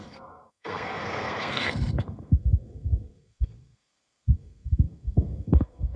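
Irregular low thumps and rumbles on a phone microphone, like wind buffeting or the phone being handled, after a rising hiss. The audio cuts out to total silence twice, briefly.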